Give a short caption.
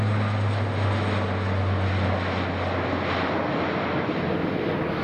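Lockheed C-130J Super Hercules turboprop engines and propellers droning as the aircraft flies low overhead. The drone grows louder.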